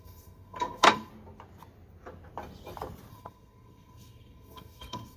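Hands unhooking the bungee cord that holds up a lawn tractor's mower deck: two sharp knocks about half a second in, then light clicks and rattles.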